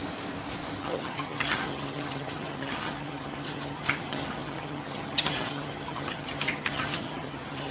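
A ladle stirring a thick, boiling sweet-and-sour sauce in an aluminium wok, with soft scattered clicks and scrapes of the ladle against the pan over a steady low hum.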